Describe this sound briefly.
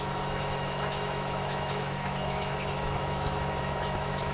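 Sprayed water running off a shed roof back into a bucket, a steady trickle. A constant hum runs beneath it.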